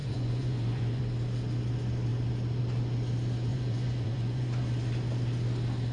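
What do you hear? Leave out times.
A steady low hum with a faint rushing noise under it, unchanging in level.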